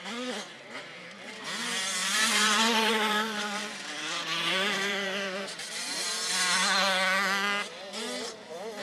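Motocross motorcycle engines revving as bikes pass one after another over a jump and through a dirt corner, the engine note wavering with the throttle. The sound swells loudest about two and a half, four and a half and six and a half seconds in.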